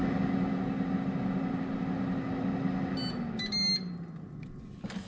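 Ninja AF100UK air fryer's fan running steadily in the last seconds of its cooking cycle, then a few high beeps as the timer ends and the fan hum falls in pitch as it winds down. A short clatter near the end.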